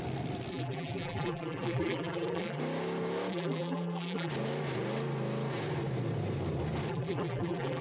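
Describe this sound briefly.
Lifted four-wheel-drive pickup trucks' engines revving hard while pushing through deep mud.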